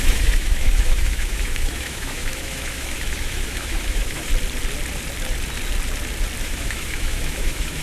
Ibagué, Tolima, Colombia - Fuiente
Fuente centro de Ibaguè- Fountain downtown ibaguè